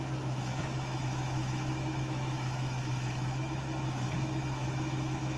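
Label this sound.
excavator engine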